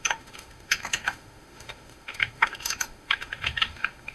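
Computer keyboard typing: irregular bursts of keystroke clicks, with a short pause about one and a half seconds in.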